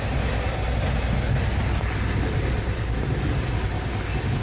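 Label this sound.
insect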